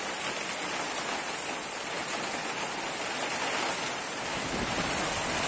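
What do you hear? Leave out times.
Rain falling steadily on the garden, lawn and tiled porch as an even hiss of drops.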